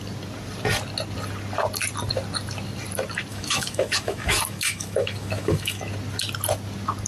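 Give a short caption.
Close-miked chewing of a mouthful of rice and sautéed bitter melon, with irregular wet mouth clicks and lip smacks. A faint steady low hum sits underneath.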